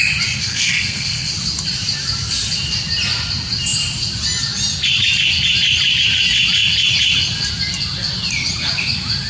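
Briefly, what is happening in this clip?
Birds chirping and trilling again and again, with short rapid trills and quick rising calls, over a steady high-pitched whine and a low steady rumble.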